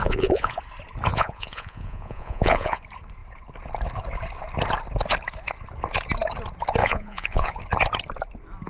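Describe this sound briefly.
Sea water splashing and sloshing against a camera held at the waterline by a swimmer, in quick, irregular splashes.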